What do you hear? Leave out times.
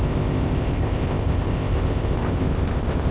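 Suzuki M50 motorcycle cruising at highway speed: wind rushing over the microphone, with the bike's V-twin engine running steadily underneath.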